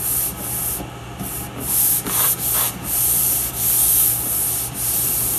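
Hands rubbing and sliding over a sheet of fiberboard, pressing it down onto glued painter's tape on a CNC spoilboard. The hands make about six separate swishing strokes.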